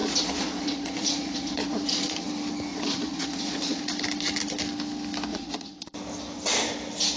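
A two-week-old puppy's paws scratching and scrabbling on a quilted pad and foam as it crawls, a quick patter of small soft scrapes, with two louder rustles near the end over a faint steady hum.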